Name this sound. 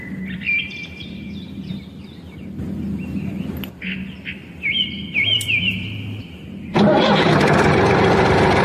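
toy motor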